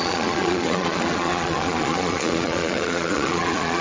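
A steady mechanical drone: a low hum under an even noise, with no clear start or stop.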